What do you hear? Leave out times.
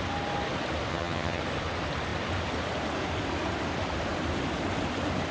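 River water rushing over rocks and small cascades, a steady hiss.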